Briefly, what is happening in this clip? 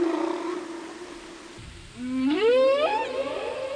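Humpback whale calls.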